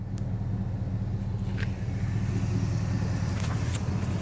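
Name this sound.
car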